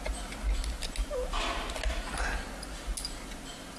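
Scattered small clicks and ticks of a precision screwdriver turning out the screws of a remote control's circuit board, with light handling of the plastic case. The sharpest click comes about two seconds in.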